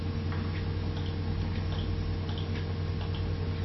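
A few faint, irregularly spaced computer mouse clicks over a steady low hum.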